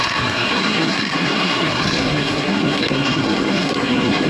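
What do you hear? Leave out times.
Wind rushing over the microphone while riding a road bike, mixed with tyre noise on a concrete road, as a steady roar.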